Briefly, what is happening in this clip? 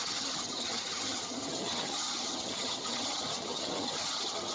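Electric sander with a 36-grit fiber resin disc, run on slow speed, grinding steadily against the sheet metal of a glued-on wheel-arch patch panel, knocking the seam down to prepare it for body filler.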